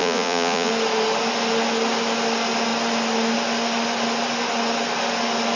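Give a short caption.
Countertop blender running at high speed, blending orange and kale into a smoothie.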